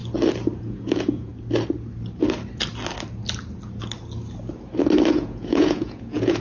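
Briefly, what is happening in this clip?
Close-miked crunching and chewing of a crunchy homemade cookie made of edible white chalk (khadi) paste.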